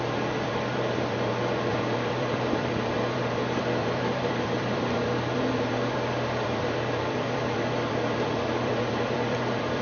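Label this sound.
hum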